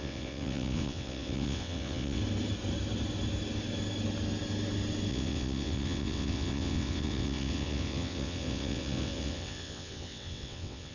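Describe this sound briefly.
Currys Essentials washing machine running, its motor giving a steady hum as the drum turns the load in foamy water during the distribution stage before a spin.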